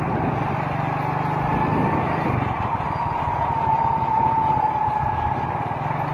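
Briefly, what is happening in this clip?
Engine of a moving road vehicle running as it drives along.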